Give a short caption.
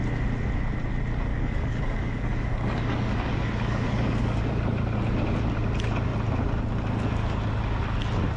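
Motorcycle engine running steadily at riding speed.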